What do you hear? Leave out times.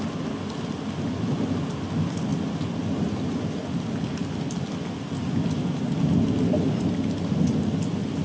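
Continuous rolling thunder rumbling without a break under falling rain, with scattered raindrop hits.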